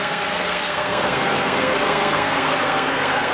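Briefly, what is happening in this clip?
Small multirotor drone flying indoors, a steady whine of its propellers and motors.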